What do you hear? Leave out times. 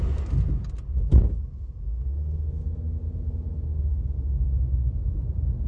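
Engine and road rumble inside a moving car's cabin.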